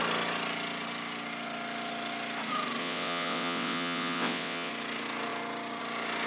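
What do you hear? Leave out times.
Log splitter's gasoline engine started on its electric starter.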